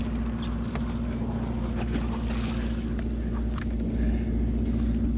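A fishing boat's engine running steadily, a constant droning hum with a few faint clicks and knocks on deck.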